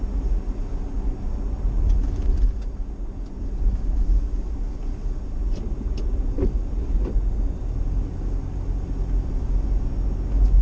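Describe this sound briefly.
Vehicle driving along a wet road, heard from inside the cabin: a steady low rumble of engine and road noise, with a few brief knocks and rattles from bumps.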